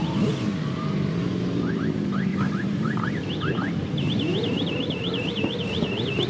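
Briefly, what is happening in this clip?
A column of motorcycles riding off together, their engines revving up and down in many overlapping rises.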